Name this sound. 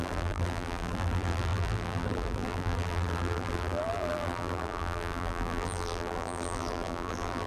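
birds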